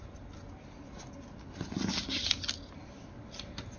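Product packaging handled by hand: a brief rustle about two seconds in and a few light clicks, otherwise quiet.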